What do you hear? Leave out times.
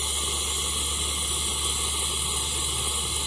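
Gas brazing torch flame hissing steadily as it heats a copper pipe joint on a refrigerator compressor.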